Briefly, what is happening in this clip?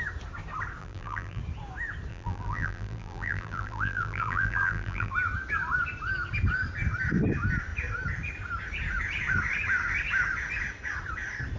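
Small birds chirping continuously, a dense chorus of short repeated chirps.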